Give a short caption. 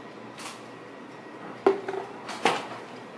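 Kitchen clatter of cookware and utensils at the stove and counter.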